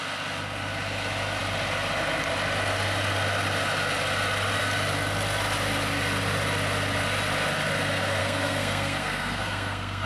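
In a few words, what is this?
tractor engine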